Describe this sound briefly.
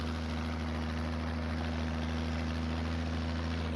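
Zetor tractor's diesel engine running steadily at working revs while pulling a mounted plough through a field, heard from the driver's seat.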